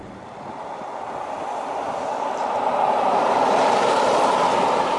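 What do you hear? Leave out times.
A 2013 Range Rover driving past on a road.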